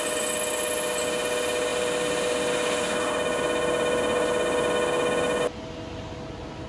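CNC lathe machining a bore under flood coolant: a steady hiss of spraying coolant with a steady mechanical whine of several tones. About five and a half seconds in it cuts off sharply to a quieter, duller hiss.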